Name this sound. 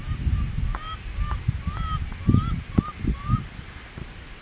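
goose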